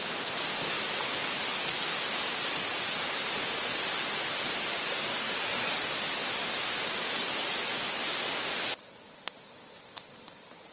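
Steady rush of a nearby river's flowing water, then an abrupt cut to a much quieter background where a campfire crackles with a few sharp pops.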